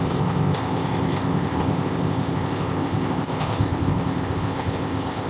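A steady low hum over a soft even noise, with a few faint ticks.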